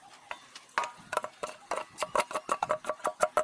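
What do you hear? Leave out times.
Metal spoon scraping and knocking against the inside of a metal pot as cooked rice is scooped out into a wok.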